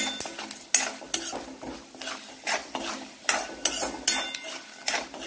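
Metal spoon stirring peanuts, coconut and roasted gram in a metal kadai: sharp scrapes and clinks of spoon on pan, about two to three a second.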